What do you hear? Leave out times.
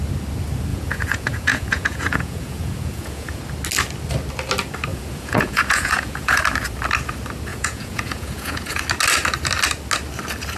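Plastic clicks and taps: a plastic stick scraping and tapping eyeshadow pans in a plastic toy makeup palette while the palette is handled.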